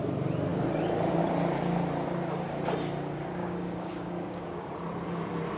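A motor engine running steadily at an even, low pitch.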